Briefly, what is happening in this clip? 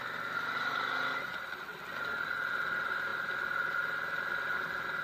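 Yamaha V Star 650 V-twin cruiser motorcycle running under way, its engine and road noise heard muffled through a helmet-mounted action camera.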